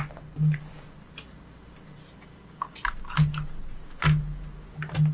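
Large fabric desk mat being unrolled and laid flat on a wooden desk, with rustling and soft slaps and a handful of sharper handling knocks; the loudest knock comes about four seconds in.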